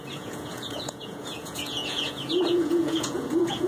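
Young chickens peeping: many quick, high peeps, each sliding downward, overlapping throughout. From about three-quarters of the way in, short lower calls join them.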